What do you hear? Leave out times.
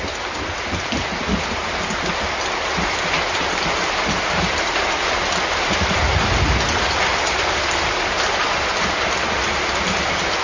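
Steady, heavy rain with rolling thunder.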